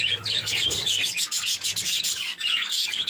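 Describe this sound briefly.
A flock of budgerigars chattering and chirping in fast, dense twitters, with wings fluttering now and then as birds fly between perches.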